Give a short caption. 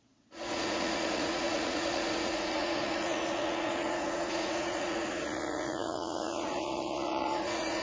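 Benchtop belt-and-disc sander running, pine wood pressed against the abrasive: a steady motor hum under a loud sanding hiss.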